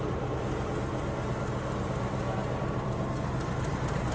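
Meter-gauge diesel locomotive engine idling with a steady low drone.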